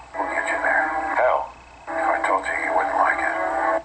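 A voice making two long, wavering vocal sounds without words, the first about a second and a half long and the second about two seconds.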